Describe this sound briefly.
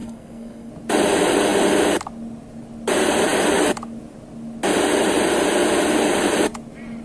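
FM tuner of a Sony DAV-560 receiver stepping up the band about 0.05 MHz at a time.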